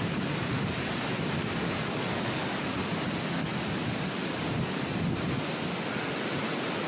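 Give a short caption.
Storm-surge waves breaking heavily and rushing up the beach in a steady wash of surf.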